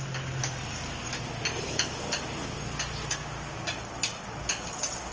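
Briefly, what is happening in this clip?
A dozen or so sharp, irregular clicks and snaps from sawing and handling a freshly cut moringa branch, over a low steady hum.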